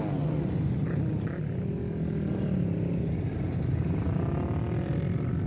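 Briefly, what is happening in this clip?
Quad bikes and dirt bikes passing close one after another, their engines running continuously and revving up now and then.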